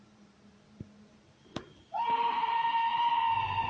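A long, high scream held on one pitch from an unseen source outside the trailer door. It starts about two seconds in and lasts a couple of seconds, after two faint knocks.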